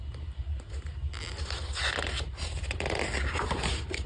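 Paper rustling and sliding, a run of short scrapes: the page of a picture book being turned. A low steady hum sits underneath.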